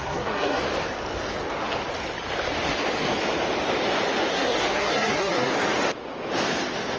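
Ocean surf washing up a sand beach: a wave breaking and foamy water rushing over the sand, a steady rushing noise that dips briefly about five and a half seconds in, with wind buffeting the microphone.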